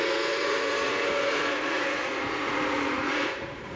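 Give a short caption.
Western Maryland Scenic Railroad 1309, a 2-6-6-2 Mallet steam locomotive, blowing its multi-tone steam whistle in three long blasts.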